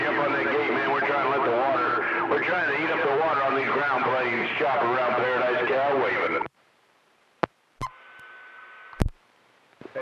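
A voice coming in over a CB radio receiver, with a steady hum and tone under it. The transmission cuts off suddenly about seven seconds in, followed by a few sharp clicks and about a second of open carrier with a steady whistle, then another click.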